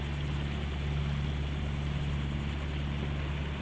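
Boat engine running steadily under way: a constant low drone with an even rush of noise over it.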